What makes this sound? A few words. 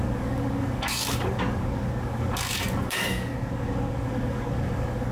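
ratchet wrench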